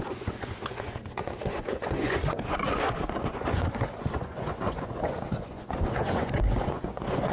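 Cardboard graphics-card box being handled and worked open: a dense run of irregular knocks, taps and cardboard scraping and rustling as the card is worked out of its packaging.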